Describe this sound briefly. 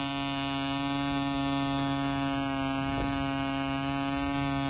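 E.D. Bee Mk. 2 1 cc two-stroke model diesel engine running steadily on a test stand with an 8x4 propeller, holding a constant high speed with an even buzz. It is being run rich and under-compressed because its piston and liner fit is still very tight.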